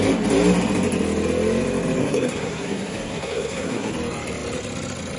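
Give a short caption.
Yamaha DT80MX's small two-stroke single-cylinder engine running continuously, its revs rising and falling as the bike is ridden slowly. The bike is newly back on the road after many years laid up.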